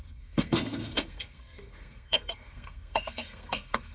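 A series of about ten irregular sharp clinks and knocks of hard objects striking one another, a few of them ringing briefly.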